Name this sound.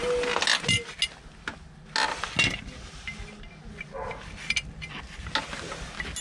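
brake shoes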